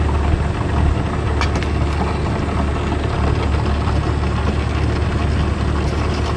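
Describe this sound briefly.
A steady low rumble with occasional light clinks of small metal carburetor parts being handled and set into an ultrasonic cleaner.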